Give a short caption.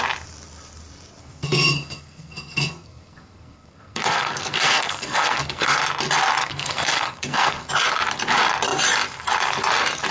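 Roasted peanuts rattling against a metal pan as they are moved around: dense runs of small clicks in stretches, broken by short pauses.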